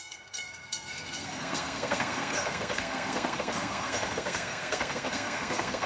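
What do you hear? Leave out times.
Level-crossing warning bell ringing with rapid, evenly repeated strokes while the barriers are down.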